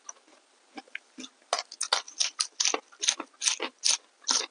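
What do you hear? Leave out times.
Close-miked eating sounds: a quick, irregular run of crisp crunches and wet mouth clicks from chewing raw vegetables such as cucumber.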